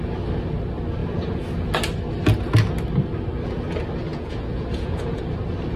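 A few sharp light clicks and knocks, bunched about one and a half to three seconds in, from spice containers being handled: a plastic shaker set down and a pepper tin picked up. A low steady hum of room tone runs underneath.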